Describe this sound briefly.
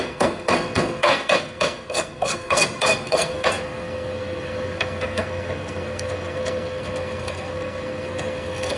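Chipping hammer knocking slag off fresh stick-weld beads on steel plate.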